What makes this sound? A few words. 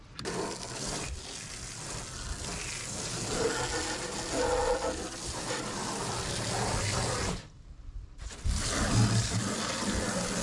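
hose water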